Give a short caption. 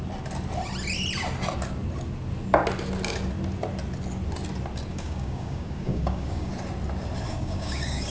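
Old steel electric-guitar strings being pulled free at the bridge and tailpiece of a Fender Jaguar: faint scattered scraping and rustling of the loose strings, with a few small metallic clicks, over a low steady hum.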